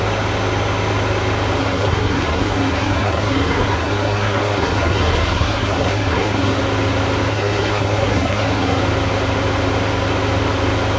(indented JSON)
{
  "title": "Suffex Green Ln NW, Atlanta, GA, USA - Surprise residential roadwork",
  "date": "2020-06-15 13:20:00",
  "description": "This is a snippet from a nearly hour-long recording of a work crew ripping up pavement right outside my apartment. This residential roadwork was done without notifying any of the residents of the apartment complex. Furthermore, some of the neighbors were angry because they didn't get a chance to move their cars before the work started and the dust and gravel was landing on their vehicles. The work started at around 8:00 in the morning and continued well into the PM. In this section of the recording you can hear jackhammers, trucks, car horns, and other sounds associated with roadwork and heavy machinery. Recorded with the Tascam DR-100MKiii and a custom-made wind reduction system.",
  "latitude": "33.85",
  "longitude": "-84.48",
  "altitude": "299",
  "timezone": "America/New_York"
}